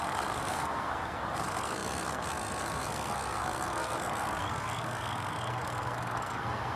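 Fishing reel being cranked steadily as the line is wound in, with four faint short chirps about five seconds in.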